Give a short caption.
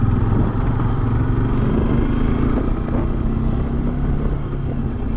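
Bajaj Dominar 400's single-cylinder engine running steadily while riding, its note holding at a fairly even pitch and growing stronger in a couple of stretches as the throttle changes.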